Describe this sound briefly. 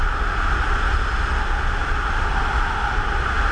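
Freefall wind blowing hard over the camera microphone during a skydive from a hot-air balloon.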